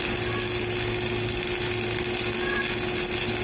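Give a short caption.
Flux-cored arc welding on a vertical butt joint.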